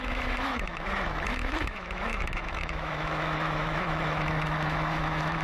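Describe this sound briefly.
Radio-controlled monster truck's motor running as it drives, its pitch rising and falling several times as the truck speeds up and slows, over a steady rushing noise.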